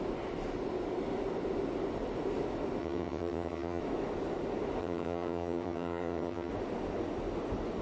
A high-quality NYC subway experience: A 1-Train arrives to the Rector Street Platform, and then the recordist transitions to the inside of the rear train car, and rides to Chambers Street Station.
*If an MTA announcement is included in this recording, rights to use the announcement portion of this audio may need to be obtained from the MTA and clearance from the individual making the announcement.